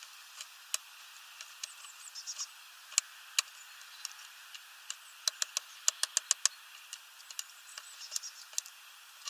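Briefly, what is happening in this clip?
Great tit pecking and hammering at sunflower seeds on a wooden feeder: scattered sharp taps.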